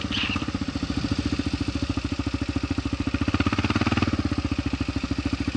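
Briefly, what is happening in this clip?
Kawasaki KLR650's single-cylinder four-stroke, fitted with a 42 mm Mikuni flat-slide carburettor, running under way, with wind noise over the microphone.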